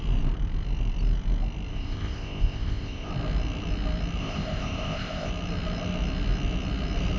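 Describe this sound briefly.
Wind buffeting the microphone and tyre and road noise from a bicycle ridden on a paved road.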